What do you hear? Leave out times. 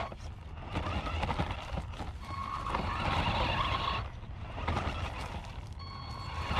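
Hosim RC truck's electric motor whining in spurts that rise and fall in pitch as the throttle is worked. Under it runs the rumble of the truck running over a wooded dirt track, with several sharp knocks as it bounces, picked up by a camera mounted on the truck.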